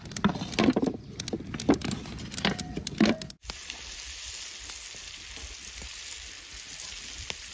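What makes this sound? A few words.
campfire cooking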